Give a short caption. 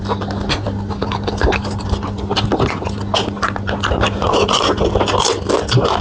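Close-up eating of a seafood boil: steady chewing with wet mouth sounds and irregular crunching and crackling of crab shell, with a few louder cracks scattered through.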